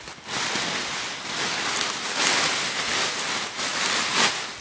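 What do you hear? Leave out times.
A large plastic bag crinkling and rustling as it is shoved into a nylon hammock.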